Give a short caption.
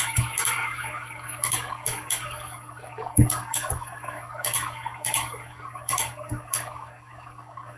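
Computer mouse and keyboard clicks, irregularly spaced and some in quick pairs.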